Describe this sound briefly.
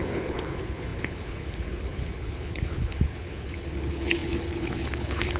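Rustling and light crackling of dry grass, over a steady low rumble of wind on the microphone, with a few faint scattered clicks.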